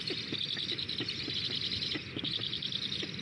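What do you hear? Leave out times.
Black stork nestlings begging for food as an adult arrives at the nest. The calls are high-pitched and come in quick pulses; they start suddenly and keep up with only brief breaks.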